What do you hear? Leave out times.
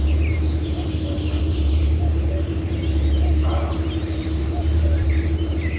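Dawn chorus of birds: many short chirps and calls.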